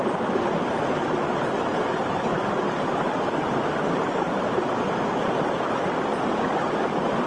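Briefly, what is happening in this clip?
Shallow stream rushing steadily over rocks and stones, a constant, even water noise.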